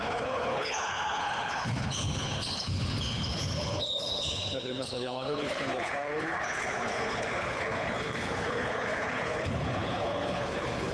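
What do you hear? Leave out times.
Basketball bouncing on a wooden court floor, with players' voices in a large echoing gym hall.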